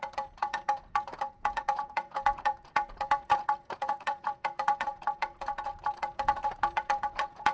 path of seasons, vineyard, piramida - wind rattle and wild plums in blossom